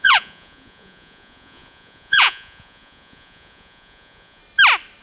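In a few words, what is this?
elk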